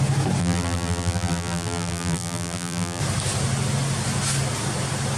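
A vehicle running steadily: a low engine hum under a broad hiss of road noise, with a few brief high squeaks or chirps.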